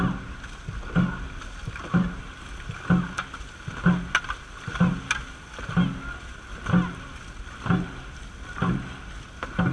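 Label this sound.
paddles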